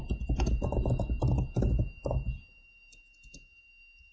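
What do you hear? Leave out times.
Computer keyboard typing.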